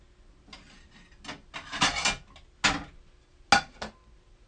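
Dishes clattering as a plate is taken out of a cupboard and set down on the countertop: several separate knocks and clinks, the sharpest about three and a half seconds in.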